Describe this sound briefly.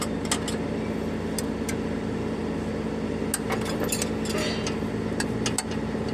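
An engine runs steadily at idle throughout.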